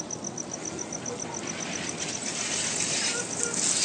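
Water starting to spray from the jet holes of white PVC AquaJet irrigation pipe as the system fills: a hiss that rises steadily through the second half. An insect chirps about six times a second through the first half.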